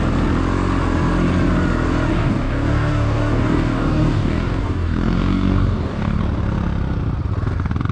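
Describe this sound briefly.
ATV engine running under load, its revs rising and falling again and again as the quad is ridden through ruts and mud puddles, with some clattering.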